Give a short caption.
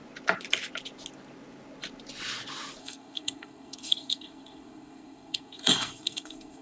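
Hands reseating a laptop-style RAM stick in the memory slot of a NUC mini PC: scattered small plastic clicks and light handling rustles.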